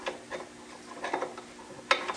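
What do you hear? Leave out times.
Open-end wrench clinking and tapping against a brake line fitting and the surrounding metal: a handful of separate light clicks.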